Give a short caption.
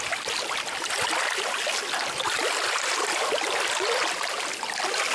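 Small lake waves lapping and splashing in a steady, choppy wash.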